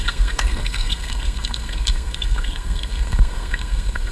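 Shallow marsh water splashing and trickling as a hooked traíra is handled and lifted out of the weeds, with scattered small drips and a couple of sharp knocks.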